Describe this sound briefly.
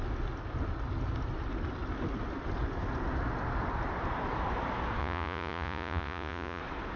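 Riding noise from a high-power electric bike: steady wind buffeting on the microphone and road rumble.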